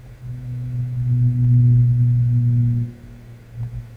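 A person humming one steady low note, "mmm", for about two and a half seconds, while drawing.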